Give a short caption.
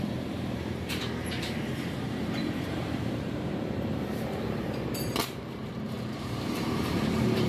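Arc welding on a Yamaha Mio motorcycle exhaust pipe: a steady hiss.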